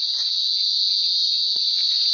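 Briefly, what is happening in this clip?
A cicada singing in a tree: one loud, steady, high-pitched drone that holds without a break.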